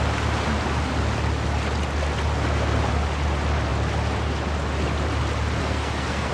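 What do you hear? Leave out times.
Wind buffeting the microphone over the wash of the sea against shore rocks.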